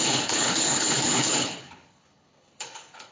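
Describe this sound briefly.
Steel hammer driving short steel dowel pins into a thick washer clamped in a bench vise. It comes as several bursts of quick blows.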